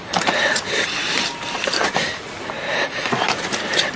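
A man breathing hard, winded from a fistfight, with scattered light knocks and clicks in a small room.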